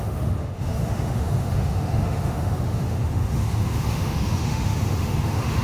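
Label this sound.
balloon burner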